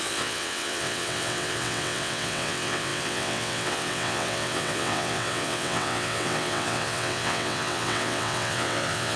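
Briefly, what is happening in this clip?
Electric hand mixer (Vision) whisking egg whites in a plastic bowl.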